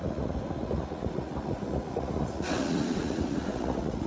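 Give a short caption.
Container freight train's wagons rolling past, with a steady rumble and irregular knocks and clicks from the wheels.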